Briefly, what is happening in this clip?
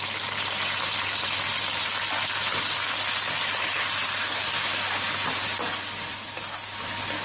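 Grated ginger and garlic sizzling steadily in hot ghee in a metal wok, with a spatula stirring and scraping against the pan in small clicks.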